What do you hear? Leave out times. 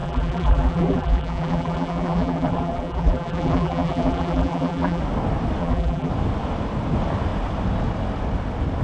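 Steady road and wind noise from a car being driven.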